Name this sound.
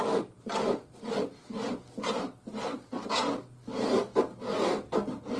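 surform rasp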